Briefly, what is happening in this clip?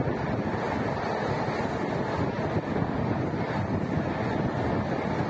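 Express train's LHB passenger coaches rushing past at high speed, close by: a steady, loud roar of air and wheels on rail with no let-up.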